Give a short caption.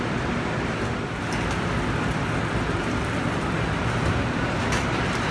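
Steady hum of a commercial kitchen's gas range and ventilation, with clinks and clatters of metal pans, tongs and the oven tray.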